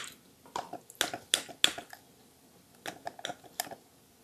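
Table knife cutting through baked eggplant parmigiana in a glass baking dish: an irregular run of short, sharp clicks and ticks as the blade works through the crusted cheese and meets the glass, with soft squishing of sauce and cheese.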